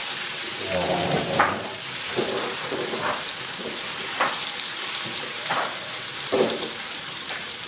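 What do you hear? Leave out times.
Bacem-braised tofu and tempeh pieces frying in hot oil in a non-stick pan.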